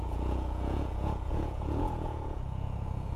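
Royal Enfield Himalayan's 411 cc single-cylinder engine running steadily while the bike is ridden along a dirt trail.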